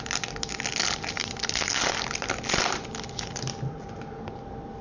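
Foil wrapper of a Topps Chrome trading-card pack crinkling as it is handled and torn open, with the loudest crackles about one and a half and two and a half seconds in.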